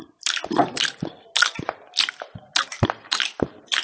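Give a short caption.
Close-up chewing and lip smacking as several people eat smoked pork and rice with their hands, a steady run of small wet clicks and crunches.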